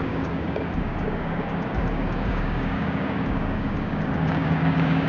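Car on the move: a steady wash of road and wind noise under a low engine hum whose pitch shifts slightly.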